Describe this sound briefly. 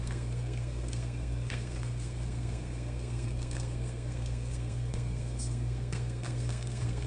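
Hand crushing and crumbling blocks of plain white gym chalk: soft crunching and powdery crackling, with scattered sharp snaps as pieces break. A steady low hum runs underneath.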